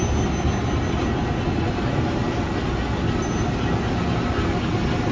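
Model trains running on a large layout: a steady, even rumble of toy trains on the track.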